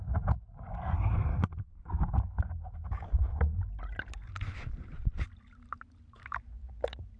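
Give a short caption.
Water sloshing and gurgling around a speargun-mounted camera in its waterproof housing as it breaks in and out of the surface, with a low rumble and many sharp clicks and knocks on the housing.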